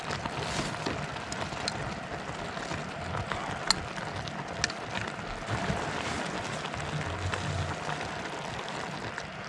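Beef frying in a pot over a camping gas stove: a steady sizzling hiss, with scattered sharp clicks of chopsticks knocking against the pot as the meat is stirred.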